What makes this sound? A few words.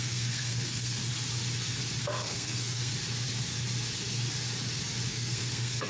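cooking pot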